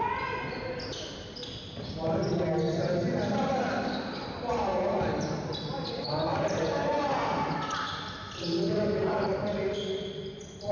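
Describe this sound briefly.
Basketball bouncing on a hardwood gym floor during play, with voices of players and spectators shouting and talking in an echoing sports hall.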